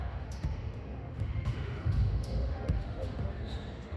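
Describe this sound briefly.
Volleyballs being hit and bouncing on a hardwood gym floor during a spiking drill: irregular sharp smacks that echo in the large hall.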